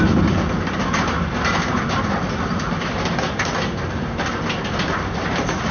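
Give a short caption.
Heavy rain falling steadily, with many sharp drops hitting close by and a low rumble that swells and fades.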